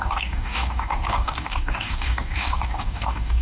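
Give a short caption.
A baby macaque biting into and chewing fresh strawberries, a steady run of small chewing clicks and smacks.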